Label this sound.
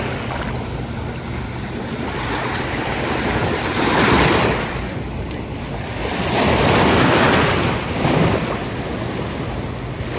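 ocean waves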